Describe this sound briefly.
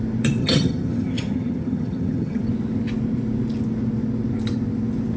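A metal fork clinking against a plate a few times.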